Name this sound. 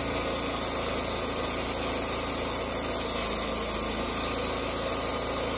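sawmill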